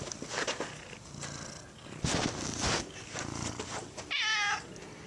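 A domestic cat meowing once, a short slightly wavering cry about four seconds in. Before it, about two seconds in, comes a louder brief scuffing thump.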